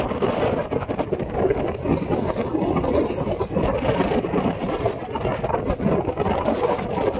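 Steady rumble of a fishing boat's engine at sea, with wind buffeting the microphone.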